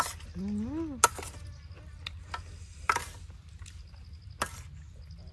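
A metal spoon clinking and scraping against a metal tray of curry as food is scooped up, with about five sharp clinks spread over several seconds. There is a short hummed voice sound, rising then falling in pitch, about half a second in.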